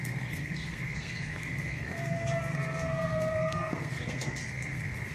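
A farm animal calling once, a long steady call from about two seconds in until near the end, over a steady high drone and scattered light ticks.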